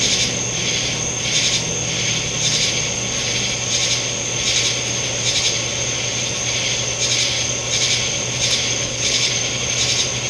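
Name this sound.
insects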